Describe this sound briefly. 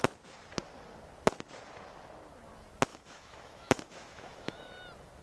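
Aerial fireworks bursting overhead.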